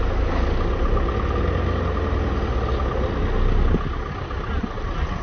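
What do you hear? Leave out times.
Road traffic.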